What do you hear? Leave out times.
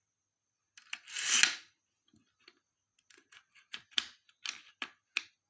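Metal clicks, clacks and short sliding rattles of a magazine-fed 12-bore repeater shotgun being reassembled by hand, as parts snap into place and the magazine is fitted. The sounds come in separate bursts with quiet between, including two longer rattles late on.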